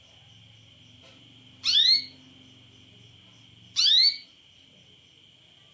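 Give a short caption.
Female domestic canary giving its call for a mate.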